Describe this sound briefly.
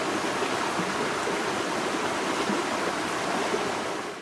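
Steady rushing of a shallow stream running over rocks.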